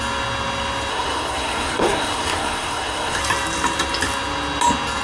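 A metal ladle knocking and clinking against a stainless steel pot of frying oil: one knock about two seconds in, a few light ticks and drips, then a quick run of clinks near the end, over a steady faint hum.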